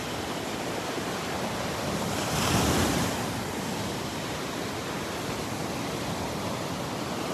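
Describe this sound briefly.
Waves breaking on the beach and under the pier.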